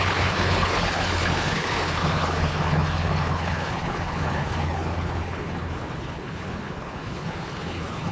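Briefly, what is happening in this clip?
Road traffic.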